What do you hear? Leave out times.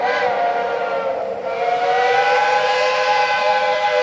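Steam locomotive's chime whistle blowing one long, drawn-out sounding of several tones together, wavering a little in pitch, with a few brief dips and breaks.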